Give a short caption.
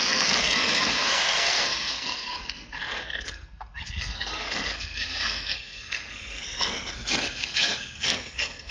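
Arrma Talion electric RC buggy driven in repeated hard throttle bursts: its brushless motor and drivetrain whine while its tyres spin on loose dirt and gravel, with short let-offs between runs.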